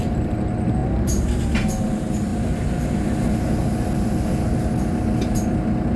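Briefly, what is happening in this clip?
Solaris Urbino 18 III articulated bus standing with its diesel engine idling steadily, with a few brief hisses from the air system.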